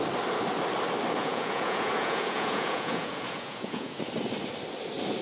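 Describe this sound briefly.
Surf breaking and washing up a sandy beach in slow, repeated surges, with wind buffeting the microphone.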